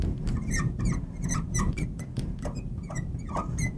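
Fluorescent marker squeaking on a glass lightboard as a word is written: a quick, irregular run of short, high squeaks.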